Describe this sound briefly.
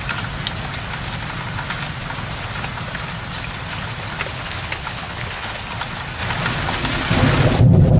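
Steady heavy rain falling.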